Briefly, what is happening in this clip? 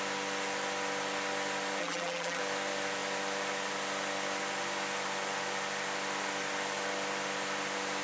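Steady hiss with a constant hum of several tones under it, unchanging throughout, with no other events.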